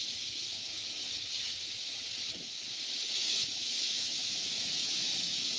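Small waves washing onto a sandy beach: a steady hiss of surf, with wind rumbling on the phone's microphone.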